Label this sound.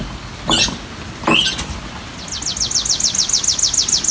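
bird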